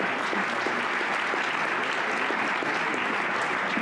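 Theatre audience applauding, steady sustained clapping.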